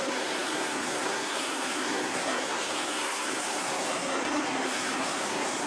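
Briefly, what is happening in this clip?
A pack of dirt late model race cars running at racing speed, their V8 engines blending into one loud, steady drone that wavers slightly in pitch as the cars circle the track.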